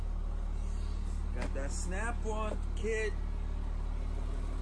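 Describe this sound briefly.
Diesel engine of a school bus idling with a steady low hum.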